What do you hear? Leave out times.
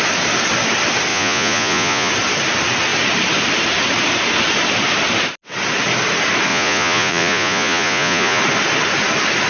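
Heavy rain pouring down steadily in a windy rainstorm, a dense even hiss of rain on the roofs and runoff.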